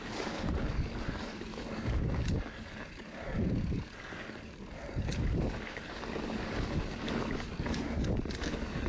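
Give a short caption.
Mountain bike being ridden up a loose dirt climb: continuous tyre-on-dirt and rolling noise.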